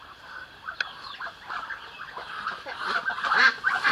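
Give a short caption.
A flock of Muscovy ducks calling in alarm as they are chased and grabbed, with wing flapping and scuffling.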